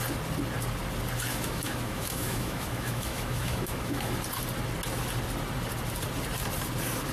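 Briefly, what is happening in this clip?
Scattered small clicks, taps and rustles of fingers handling an LCD panel's ribbon-cable connector and circuit board while reseating the connector, over a steady low hum.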